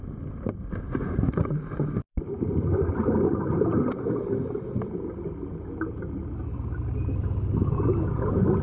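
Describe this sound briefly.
Scuba diving heard underwater through a camera housing: gurgling bubbles.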